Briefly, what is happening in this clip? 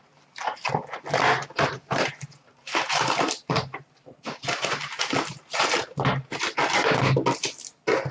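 Cardboard trading-card boxes being opened and their packs pulled out and stacked by hand: irregular rustling and scraping in short bursts with brief pauses.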